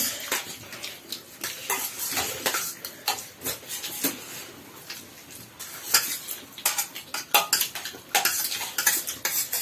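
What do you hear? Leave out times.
Dishes and utensils clinking and scraping at irregular intervals as a meal is eaten.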